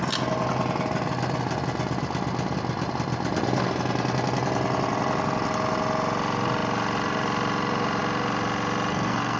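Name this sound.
generator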